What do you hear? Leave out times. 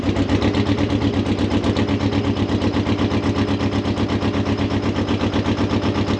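Detroit Diesel 8V71 two-stroke V8 diesel cold starting.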